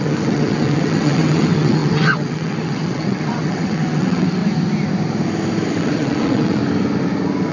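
A steady stream of cruiser and touring motorcycles riding past one after another in a procession. Their engines blend into a loud, continuous low drone.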